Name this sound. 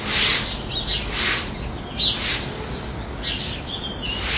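breathing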